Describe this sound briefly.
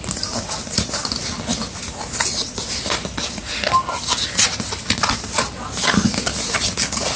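Uno Flip playing cards being fanned and slid against one another: faint, scattered clicks and soft card snaps.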